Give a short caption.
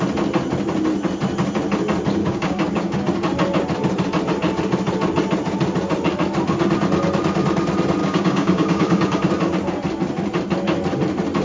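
CNY E900 computerized embroidery machine stitching a design: the needle runs up and down in a rapid, even chatter while the hoop drive shifts the fabric, steady throughout.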